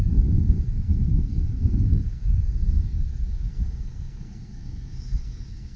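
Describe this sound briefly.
Wind buffeting a camera microphone outdoors: an uneven low rumble.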